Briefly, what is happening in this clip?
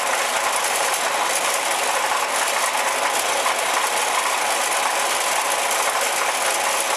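Steady, even running noise of a train, with no separate clacks, horn or other events standing out.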